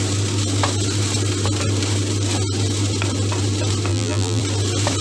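Diced onions sizzling in a tablespoon of oil in a non-stick frying pan, with a few faint clicks, over a steady low hum.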